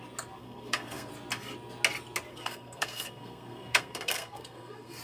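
Metal spoons and forks clinking and scraping against dinner plates while people eat, in short irregular clicks about one or two a second, over a steady low hum.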